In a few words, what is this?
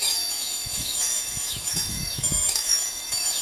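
wind chime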